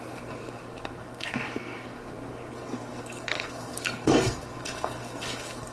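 Water poured in small amounts from a small metal pot into a pan of noodles, with dripping and a wet stirring squish, and one sharp metal clink about four seconds in.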